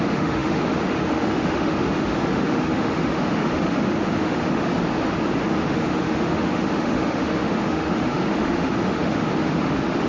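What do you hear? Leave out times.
Steady drone of a car driving at an even speed, the engine and tyre noise heard from inside the vehicle.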